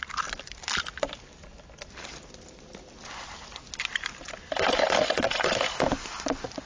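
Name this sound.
campfire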